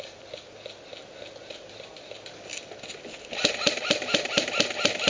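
Airsoft gunfire: after a quiet stretch with a few faint clicks, a rapid, even string of sharp clacks starts about three and a half seconds in, at about seven shots a second.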